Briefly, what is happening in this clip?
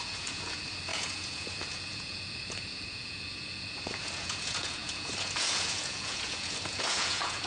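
Steady high chirring of night insects, broken by a few sharp knocks and clicks.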